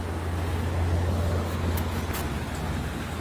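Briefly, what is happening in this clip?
Shallow river running over a stony bed, a steady rushing noise.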